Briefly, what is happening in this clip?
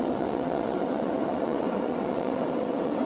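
Subway train running at speed through a tunnel, heard from inside the car: a steady, loud rumble of wheels and motors.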